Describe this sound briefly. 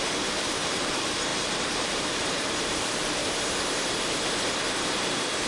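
Large MAN B&W L35MC Mark 6 two-stroke marine diesel engine running steadily on the factory test bed: a loud, even machine noise with a steady high whine above it.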